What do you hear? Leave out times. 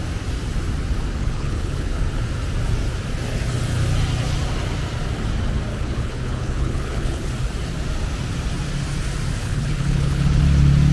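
Traffic on a rain-wet road: a steady rumble of engines with tyres hissing through water.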